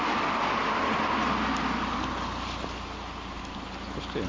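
A black Audi S3 hatchback drives away after passing, its engine and tyre noise dying down over about three seconds. Near the end another engine starts revving up, rising in pitch.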